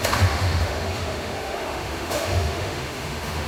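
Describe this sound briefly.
Badminton rally.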